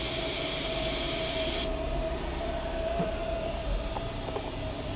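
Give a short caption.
Fadal CNC vertical machining center running a program.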